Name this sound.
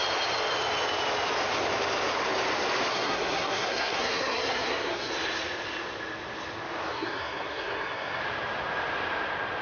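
jet airliner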